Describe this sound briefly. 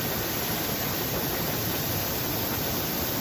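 Steady, unbroken noise of a Mil Mi-8 helicopter's twin turboshaft engines and main rotor at the hover, heard close up from a camera mounted on its fuselage.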